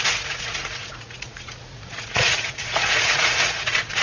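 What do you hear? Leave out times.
Thin plastic bag and paper bag crinkling and rustling as a packed meal is unwrapped, in two long stretches of crackly rustle, the first the louder.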